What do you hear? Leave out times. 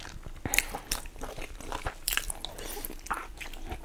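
Close-miked eating of large steamed dumplings: biting and chewing, with a dense, irregular run of sharp mouth clicks.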